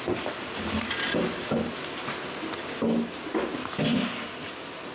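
Irregular light knocks and bumps on wood, about eight over a few seconds, with some rubbing between them.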